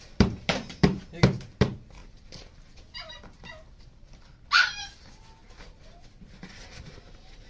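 Five quick, sharp hand taps in the first two seconds near an upturned plastic jar holding a trapped snake. Around the middle, a dog gives a few short, high whimpering yelps.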